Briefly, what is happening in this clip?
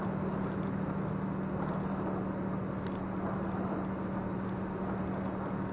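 A vehicle's engine running at a steady drone under road and tyre noise, heard from inside the cabin while driving.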